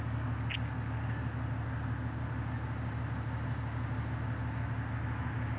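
Fire trucks idling at the scene: a steady low engine rumble, with a brief high chirp just under a second in.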